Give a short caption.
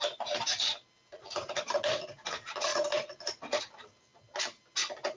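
Hand screwdriver tightening the screw of a metal mini clamp onto an aluminium mounting-system sample: a run of irregular clicks and scrapes of metal on metal.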